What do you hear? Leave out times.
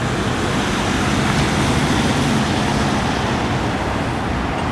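Road traffic at a city intersection.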